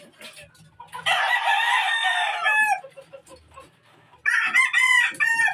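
Rooster crowing twice, each crow about a second and a half long and dropping in pitch at its end; the first starts about a second in, the second about a second before the end.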